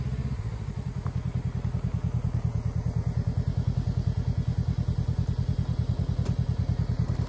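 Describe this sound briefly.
Honda Rebel 500's parallel-twin engine running as the motorcycle is ridden, a steady pulsing beat.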